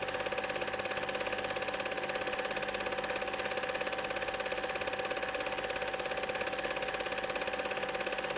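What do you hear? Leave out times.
Film projector running steadily: an even mechanical whirr and clatter of the film-advance mechanism with a constant hum underneath, unchanging throughout.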